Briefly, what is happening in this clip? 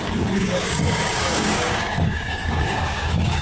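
Inside a car driving in heavy rain: steady road and engine noise under rain hitting the windscreen.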